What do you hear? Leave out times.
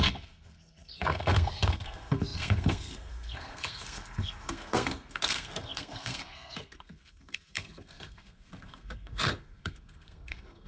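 Cedar shake siding being worked off and fitted by hand: a long run of irregular wooden knocks, cracks and scrapes.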